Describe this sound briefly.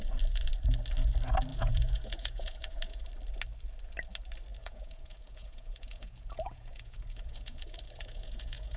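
Water sloshing and moving, heard by a GoPro held underwater.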